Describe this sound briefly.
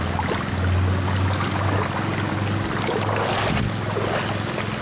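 River water running over stones, with wind buffeting the microphone. Rustling footsteps come through grass along the bank, and faint bird chirps sound a few times.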